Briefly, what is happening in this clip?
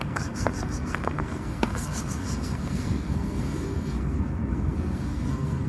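Wind rumbling on the microphone.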